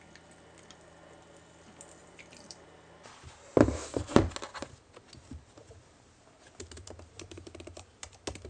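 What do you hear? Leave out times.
A series of small handling sounds.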